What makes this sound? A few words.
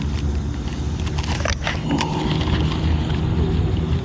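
fishing reel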